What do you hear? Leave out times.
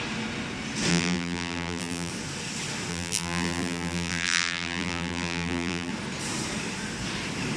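Automated cable tray welding line running.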